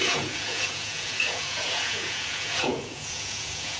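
Spatula stirring and scraping stir-fried jengkol and tempe around a wok, over a steady sizzle of frying, with a few short scrapes standing out.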